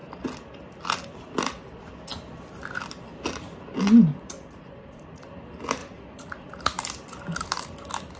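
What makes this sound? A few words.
chewing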